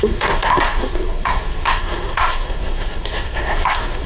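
Hands working inside a motorcycle helmet's liner and shell, pulling a speaker wire out from under the padding: several irregular light clicks and taps.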